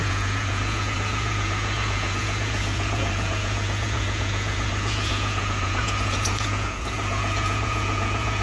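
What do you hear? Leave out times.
A steady low mechanical hum over a constant noisy hiss.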